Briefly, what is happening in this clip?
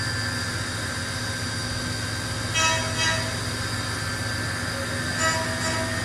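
CNC machining centre milling a billet runner with a 16 mm end mill on a contour pass under flood coolant: a steady spindle whine over coolant spray.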